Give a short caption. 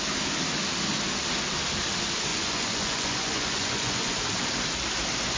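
Waterfall splashing onto rocks and into a shallow pool: a steady, unbroken rush of falling water.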